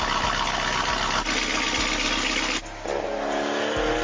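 Lamborghini Urus's twin-turbo V8 idling through a straight-piped valvetronic exhaust with catless downpipes, its tone changing about one and a half seconds in as the exhaust valves are switched. About three seconds in it gives way to the exhaust heard from inside the cabin with the windows down, the engine accelerating with a steadily rising pitch.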